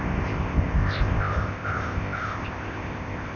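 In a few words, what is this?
outdoor ambience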